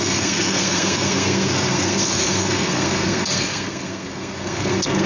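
Water sizzling in a hot metal pan of fried potato and pointed gourd strips as a metal spatula stirs it, with two sharp clinks of the spatula against the pan, one midway and one near the end; the sizzle eases for a moment around four seconds in. A steady low machine hum runs underneath.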